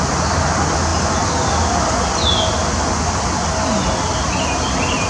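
Outdoor ambience: a steady high insect drone with a few short bird chirps, one a falling note about midway, over a constant low rumble.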